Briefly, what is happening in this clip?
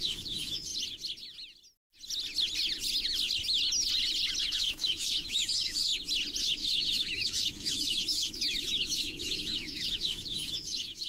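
A dense chorus of small songbirds chirping and twittering rapidly.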